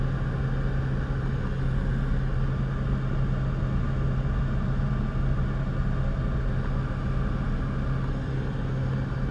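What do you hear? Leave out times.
Steady drone of a small jump aircraft's engine and propeller, heard from inside the cabin, with a constant low hum over a rumble.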